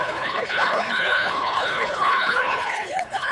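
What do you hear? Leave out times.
Several people's voices close by, talking and calling out over one another in a loud, overlapping jumble.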